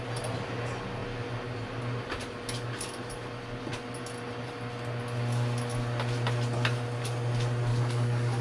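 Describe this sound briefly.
Scattered metallic clicks and clinks from hands and tools working under a kitchen sink, over a steady low hum.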